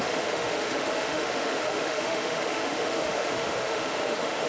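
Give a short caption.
Steady fan noise from the cinema projector's cooling fans.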